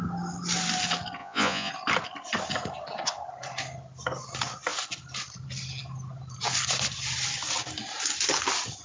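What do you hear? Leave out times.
Paint roller loaded with thick white waterproofing coating rolling over a shed's wall panel: a sticky, crackling rasp broken by irregular knocks and scrapes.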